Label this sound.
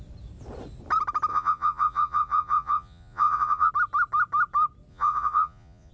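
zebra dove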